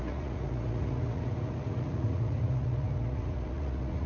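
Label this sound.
machinery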